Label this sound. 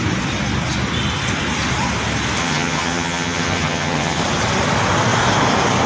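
traffic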